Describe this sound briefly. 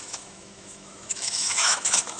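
Pages of a hardcover comic-strip book being flipped quickly, the paper rustling and sliding in several bursts.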